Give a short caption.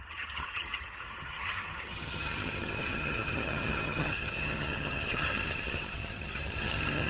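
Seawater sloshing and splashing against a camera at the surface as a small wave breaks around it, with sharp knocks of water on the housing.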